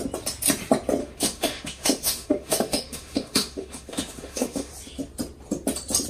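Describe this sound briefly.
Elmer's glue being squeezed out of plastic squeeze bottles into bowls.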